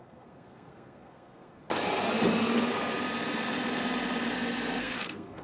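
Cordless drill driving a screw into a corrugated metal roof panel: the motor starts suddenly about one and a half seconds in, runs steadily for about three seconds and stops abruptly.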